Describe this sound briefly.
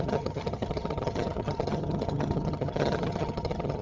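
Voltz EV1 electric scooter riding over cobblestones, with a loud, continuous rattle from its windscreen, which the owner traces to something apparently loose inside the dash panel where the windscreen is mounted.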